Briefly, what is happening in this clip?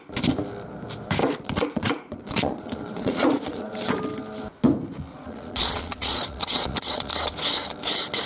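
Kitchen knife chopping onion on a cutting board.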